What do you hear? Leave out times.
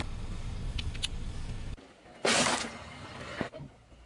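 A car tyre rolling slowly over sweets and squishy toys and crushing them, with crackling and crunching over a low engine hum. The sound cuts abruptly between short clips.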